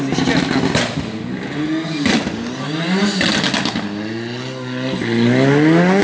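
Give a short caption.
Ford Sierra rally car engine revving hard, its pitch climbing and dropping again and again through gear changes as it drives the stage.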